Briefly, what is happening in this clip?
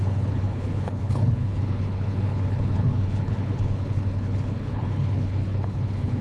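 Steady road and engine noise inside a moving car's cabin at motorway speed: a constant low hum with tyre rumble over it.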